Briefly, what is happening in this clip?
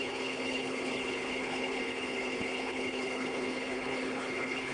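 Short Tucano T1's Garrett TPE331 turboprop engine and propeller running steadily in flight: a constant whining drone with several held tones.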